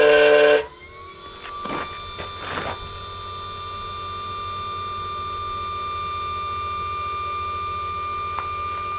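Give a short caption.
Electric pump of a hydraulic tube bender running with a steady, multi-tone whine as the ram bends steel tubing.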